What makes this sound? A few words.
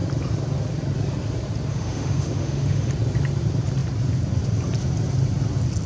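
rumble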